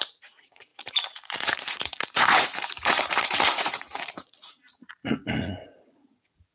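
A 2021 Topps Series 2 baseball card pack being torn open by hand, its foil wrapper crinkling and crackling for about three seconds.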